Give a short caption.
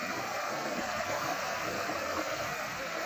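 Surf breaking and washing up a shallow sandy beach, a steady rush of waves.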